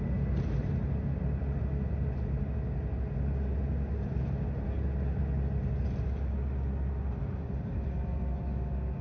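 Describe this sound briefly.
Scania DC9 9.0-litre diesel and ZF Ecomat five-speed automatic gearbox of a Scania N94UB Omnicity bus, heard from inside the saloon, running steadily under way.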